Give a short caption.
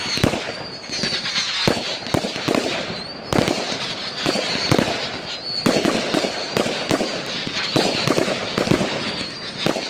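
Angry Tigers 100-shot firework barrage cake firing.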